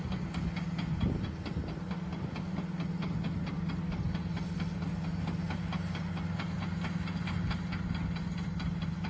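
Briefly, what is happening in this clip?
Caterpillar D6R crawler dozer's diesel engine running steadily as the machine works, with a fast, even clatter over the engine hum.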